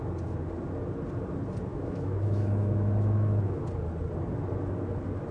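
Steady engine hum and road rumble of a moving car, heard from inside the cabin; it grows a little louder for about a second and a half in the middle.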